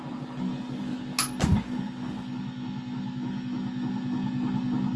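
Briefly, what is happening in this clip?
Steady electrical hum and buzz from an electric guitar rig left on between songs.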